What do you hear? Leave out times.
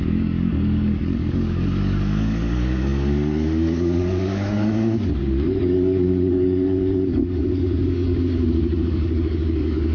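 BMW S1000RR inline-four motorcycle engine running under way at low road speed. The revs rise and fall a few times as the rider opens and closes the throttle.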